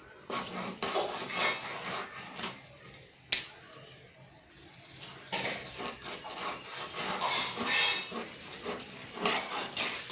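Knife blade scraping the scales off a whole fish in a string of uneven rasping strokes, with a sharp click about three and a half seconds in.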